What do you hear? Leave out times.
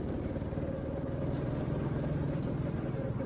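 Two-seater go-kart's small petrol engine running steadily as the kart drives around the track.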